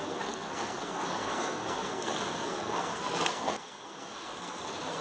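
Pool water splashing from a swimmer's strokes and kicks, a steady noisy wash that drops off suddenly about three and a half seconds in.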